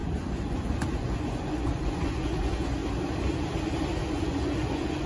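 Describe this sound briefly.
Steady low rumble of a nearby vehicle engine.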